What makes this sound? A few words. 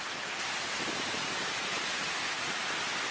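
rain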